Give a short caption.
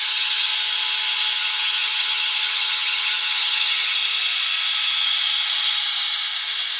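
Homemade table saw running steadily while its blade is cranked up through the zero-clearance insert, cutting the insert's slot.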